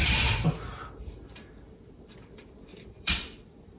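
Aluminium telescopic ladder collapsing: a released rung section drops and slams shut onto the one below with a loud metal clack and a quick rattle that dies away within a second. A single lighter click comes about three seconds later.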